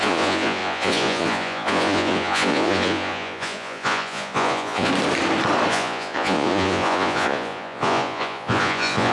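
Gunfire from several guns on a firing line: about a dozen sharp shots at irregular intervals, some louder and closer than others, each with a short echoing tail.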